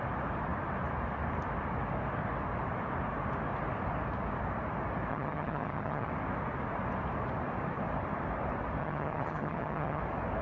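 Steady, even drone of highway traffic, with no single vehicle standing out.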